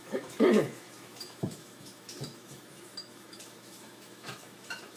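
A metal spoon clinking lightly against a glass jar of chocolate sauce and the plates, a scatter of small sharp clinks with a faint ring. A short voice sound comes about half a second in.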